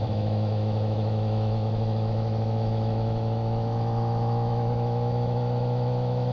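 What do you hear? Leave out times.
BMW sport motorcycle engine running at a steady cruising speed on the highway, heard from the rider's seat over wind noise.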